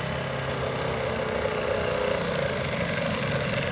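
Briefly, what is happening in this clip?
Small outboard motor on a small open boat running steadily, fading as the boat moves away out onto the lake.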